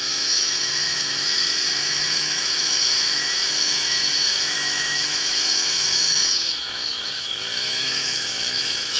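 Small two-stroke engine of handheld lawn equipment running at high speed with a steady tone, then about two-thirds of the way through its pitch drops and swings up and down as the throttle is eased off and opened again.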